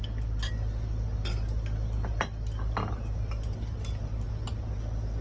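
Chopsticks and spoons clicking and clinking against porcelain bowls and plates as people eat, in scattered light taps with a few louder ones about halfway through, over a steady low hum.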